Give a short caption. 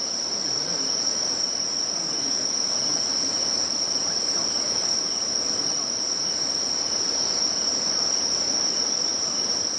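A steady, high-pitched insect chorus rings continuously over the rushing of a river flowing through rapids.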